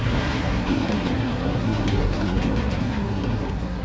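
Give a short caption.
Diesel engines of loaded logging trucks running as the trucks pass close by in turn, the rumble swelling and easing with each pass.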